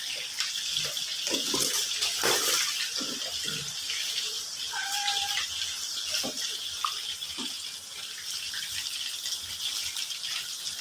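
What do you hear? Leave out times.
A pot of soup at a hard boil on a gas stove: a steady bubbling, hissing wash.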